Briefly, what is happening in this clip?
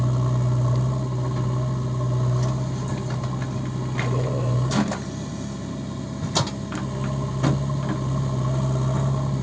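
JCB 3DX backhoe loader's diesel engine running steadily under load as the backhoe digs mud and swings it to a truck.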